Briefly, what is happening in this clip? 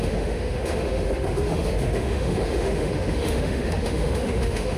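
Norfolk Southern freight train of open-top hopper cars rolling past: a steady rumble of steel wheels on the rails, with wheels clacking over rail joints.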